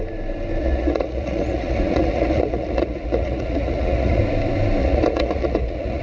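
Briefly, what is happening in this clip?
ATV engine running steadily while riding a bumpy dirt track, with clicks and rattles from the machine jolting over the ground.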